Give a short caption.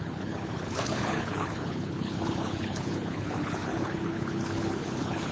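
A boat engine running steadily with a low hum, over wind on the microphone and lake water moving around a bamboo raft.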